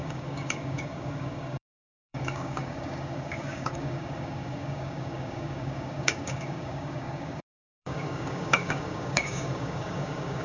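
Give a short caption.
A steel spoon clinking now and then against a stainless steel pot while stirring rice simmering in milk, over a steady low hum.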